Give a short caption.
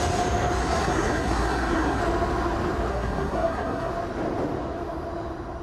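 Freight train rolling past: a steady rumble and clatter of wheels on rail, with high-pitched wheel squeal that comes and goes.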